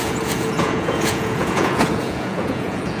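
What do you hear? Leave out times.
Automated flatbread production line running: a steady machine noise with several sharp clacks from the slatted metal conveyor.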